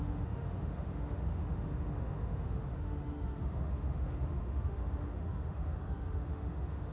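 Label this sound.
diesel locomotive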